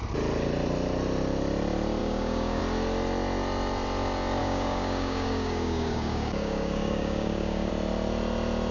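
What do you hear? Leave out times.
Honda Africa Twin's parallel-twin engine running under load on a climb, heard from the rider's seat. Its note rises and falls with the throttle and steps in pitch at several gear changes.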